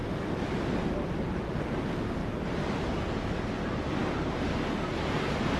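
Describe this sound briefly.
Steady rush of harbour water churned up in a moving ferry's wake, with wind buffeting the microphone and a low, steady hum of the ferry's engine underneath.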